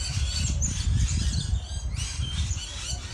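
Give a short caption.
Many birds chirping and squawking at once in a fruiting umbrella tree: a dense, continuous chatter of short, high calls.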